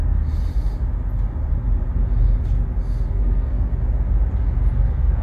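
Steady low rumble of a car's engine and tyres heard from inside the cabin while creeping along in stop-and-go traffic.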